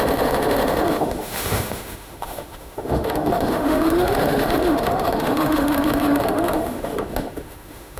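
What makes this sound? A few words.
sewing machine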